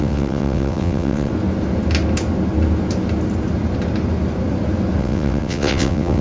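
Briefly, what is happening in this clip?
Steady low drone of running machinery.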